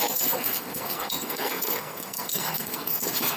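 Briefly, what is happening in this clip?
Sounds of a pet animal: irregular sharp clicks and short scuffles.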